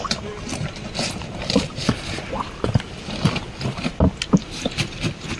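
A hand rummaging in a shallow spring pool among stones and leaf litter: irregular small splashes, knocks and crunches, the sharpest about two seconds in and again just after four seconds.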